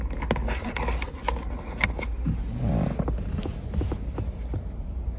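Light handling clicks and rustles as small spare ignition lock wafers are picked up, over a steady low hum.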